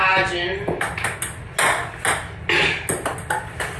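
Ping pong balls bouncing and clicking: a string of sharp taps, the loudest a little under two seconds in. A short voice is heard at the start.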